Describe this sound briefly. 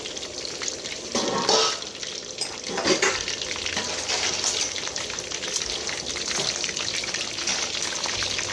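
A whole fish frying in hot oil in a steel wok, with a steady sizzling hiss.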